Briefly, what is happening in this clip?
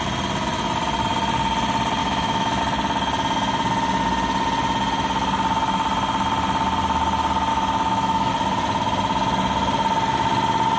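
Belt-driven twin-cylinder piston air compressor with an electric motor running steadily, a fast mechanical clatter from the pump with a steady whine running through it.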